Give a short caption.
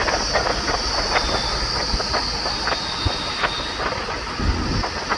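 Moving car's road noise: a steady high hiss over low rumble, with many irregular clicks and rattles.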